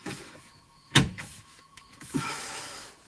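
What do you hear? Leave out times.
Plastic dashboard trim being pressed and worked into place by hand: three sharp snaps, with plastic rubbing and scraping between them.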